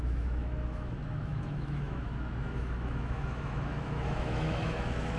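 Street traffic: a low, steady motor-vehicle rumble, strongest in the first couple of seconds, with a pitched hum growing near the end.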